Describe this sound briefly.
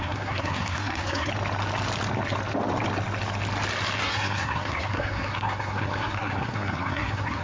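A pan of stew bubbling on the hob.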